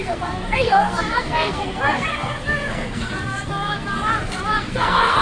Datong Rd., Hengshan Township - Sightseeing Street
Sightseeing Street, Many students and tourists
Hsinchu County, Taiwan, January 2017